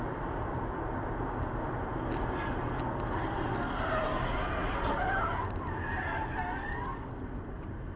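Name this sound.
car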